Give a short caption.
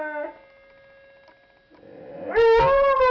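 English Bull Terrier howling in three long, drawn-out howls. The first two slide down from a high start and settle on a steady pitch.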